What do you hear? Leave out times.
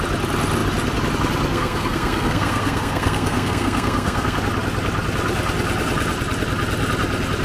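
Street traffic with engines running steadily and a constant low drone.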